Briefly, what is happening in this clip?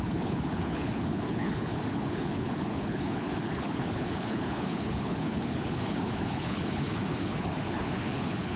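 Large ocean surf breaking on a sand beach: a loud, steady rush of waves, with a deep rumble of wind on the microphone.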